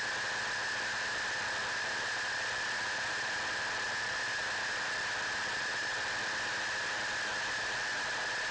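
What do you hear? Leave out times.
Gyroplane in flight, its engine and propeller running steadily, with a steady high whine over a wash of wind noise on the outside-mounted microphone.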